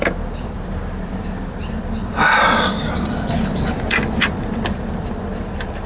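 A few light clicks of a hand tool on metal as bolts are worked in a Prius engine bay, with one sharp, loud breath about two seconds in.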